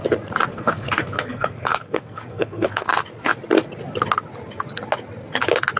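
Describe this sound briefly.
Close-miked biting and crunching of white slate sticks.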